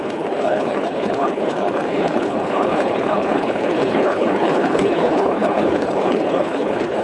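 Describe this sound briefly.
Steady road and tyre noise heard from inside a car cruising at freeway speed.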